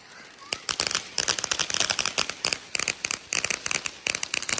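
Small fireworks crackling: rapid sharp pops in dense clusters, starting after a brief lull about a second in.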